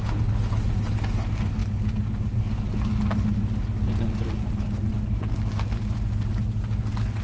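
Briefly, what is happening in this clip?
Car engines idling steadily, a low even hum.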